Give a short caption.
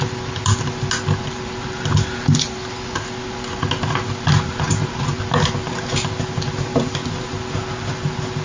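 Irregular light clicks and taps of small screws and the plastic case of a portable radio-cassette speaker being handled and screwed back together.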